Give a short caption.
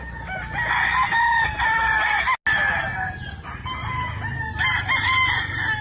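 Gamecocks crowing again and again, one call after another through the whole stretch, some overlapping.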